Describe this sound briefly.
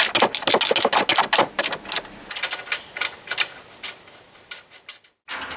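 Socket ratchet wrench clicking as bolts are tightened.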